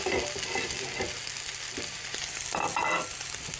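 Two sirloin steaks searing in a very hot frying pan with a touch of oil, sizzling steadily. This is the sound of a proper sear rather than the meat boiling. A short louder sound comes about two and a half seconds in.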